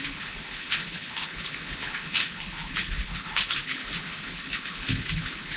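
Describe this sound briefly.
Indian mackerel (bangda) frying in a little oil on a hot tava: a steady, low sizzle with scattered small pops and crackles.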